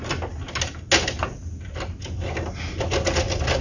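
Plastic clicks and light rattling as a paper pickup/separation roller assembly is slid along its shaft and lifted out of an HP M607 laser printer, with one sharper click about a second in.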